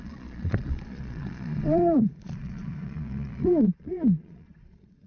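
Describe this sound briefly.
Underwater noise picked up by a submerged camera: a steady low rumble with gurgling and scattered clicks.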